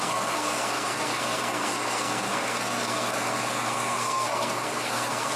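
Steady bubbling and running water of an aquarium, with a constant low hum underneath.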